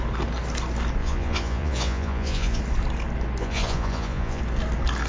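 A person biting and chewing fried chicken close to the microphone, with irregular short wet mouth clicks.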